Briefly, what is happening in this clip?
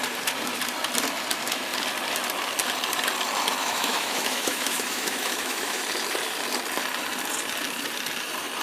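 OO-gauge model train running past close by: the small electric motor whirring and the wheels on the track giving many small clicks.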